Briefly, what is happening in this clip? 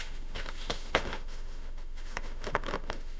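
Cardstock being handled, folded and pressed flat by hand on a cutting mat: scattered rustles, crinkles and light taps.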